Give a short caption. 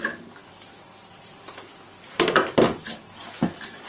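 Boring holes in a small wooden handle. Light scraping of a brace and auger bit comes first.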